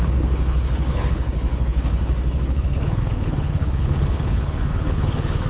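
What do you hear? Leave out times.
Motorcycle engine running while the bike is ridden, its note shifting several times as the rider eases off and opens the throttle.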